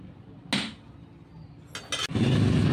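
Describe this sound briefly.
Hand hammer striking a sugarcane-cutting blade on a small steel anvil. First come scattered single blows.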